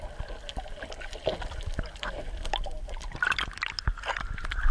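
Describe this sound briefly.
Underwater water noise picked up by an underwater camera, with many sharp crackling clicks and bubbles.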